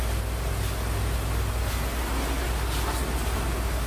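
Nissan X-Trail T30 engine running steadily with a constant low drone.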